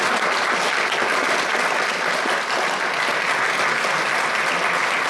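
Large audience applauding, a dense steady clatter of many hands clapping that eases off slightly toward the end.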